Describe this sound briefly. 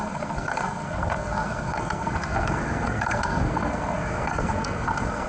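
Bicycle being ridden.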